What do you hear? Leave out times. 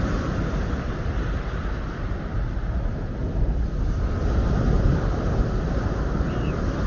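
Sea waves breaking and washing up a pebble beach.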